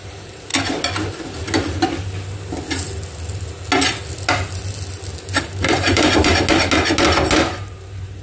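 A flat spatula scraping and knocking on a black nonstick pan, working loose a ragi (finger-millet) dosa that is sticking and breaking into pieces. Scattered scrapes, then two sharp knocks, then a burst of rapid scraping that stops about seven seconds in.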